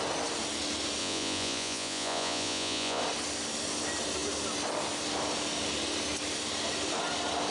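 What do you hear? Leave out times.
Beer bottling line running: a steady hiss over a constant machine hum.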